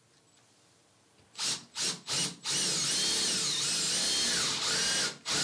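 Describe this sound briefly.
Power drill run in a quick series of short trigger bursts.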